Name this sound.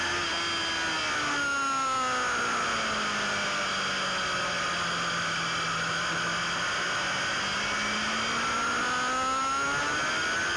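motorcycle engine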